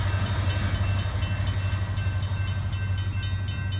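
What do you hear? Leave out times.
A Union Pacific freight train's rear diesel locomotive passing and pulling away: a steady low engine drone over wheel and rail noise, fading as it recedes.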